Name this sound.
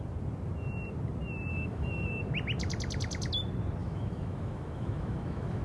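wind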